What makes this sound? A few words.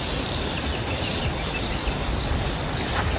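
animal chorus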